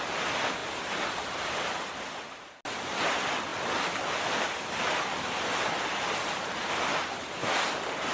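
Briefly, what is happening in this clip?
Ocean waves washing: a steady rushing noise that swells and eases.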